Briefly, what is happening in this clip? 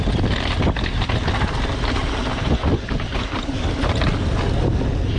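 Wind buffeting a GoPro's microphone and a Specialized Enduro mountain bike's tyres rolling fast over a dry dirt trail, with frequent knocks and clatters as the bike hits bumps.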